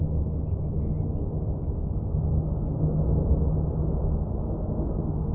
Low Plane, Malvern, Worcestershire, UK - Low Plane 2am
At 2am a large low flying aircraft approaches from Bredon Hill to the east and is instantly silenced as it crosses the line of the Malvern Hills. This is an unattended overnight recording. Recorded on a MixPre 6 II with 2x Sennheiser MKH 8020s.